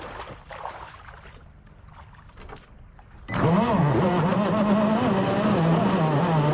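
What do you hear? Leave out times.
Proboat Blackjack 42 RC boat's brushless motor and CNC three-blade prop whining at speed, the pitch wavering up and down with throttle and waves, over the rush of water and wind on the hull-mounted camera.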